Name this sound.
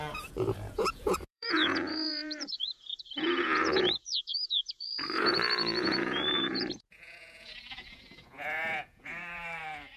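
farm animals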